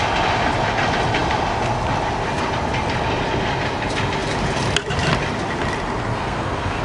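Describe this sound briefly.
Empty ethanol tank cars of a freight train rolling past, wheels clicking sharply over rail joints over a heavy rumble.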